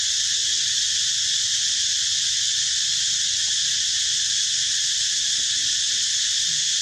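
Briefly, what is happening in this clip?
Dense, steady high-pitched insect chorus, an unbroken shrill drone.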